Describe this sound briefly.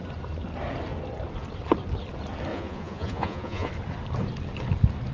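Coconut meal being poured into the pot of chicken curry, a steady pouring hiss, with a few sharp knocks against the pot.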